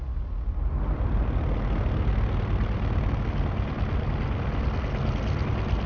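Propeller aircraft piston engine running steadily with a deep rumble. Its noise swells about half a second in and then holds level.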